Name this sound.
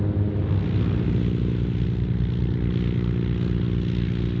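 aircraft engine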